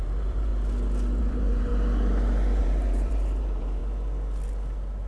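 A motor vehicle passing close by: its engine and tyre noise swell to a peak about two and a half seconds in, then fade away, over a steady low rumble.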